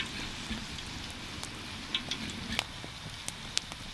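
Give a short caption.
Hot oil sizzling and spitting over a campfire as sliced potatoes sauté in a frying pan and beer-battered fish deep-fries in a metal mess tin.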